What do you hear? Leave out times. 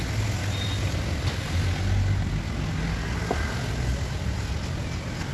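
Steady low rumble of road traffic, with a few faint sharp clicks scattered through.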